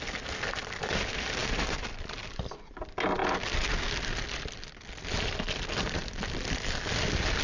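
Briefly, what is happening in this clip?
Thin clear plastic parts bag crinkling and rustling as it is torn open and handled.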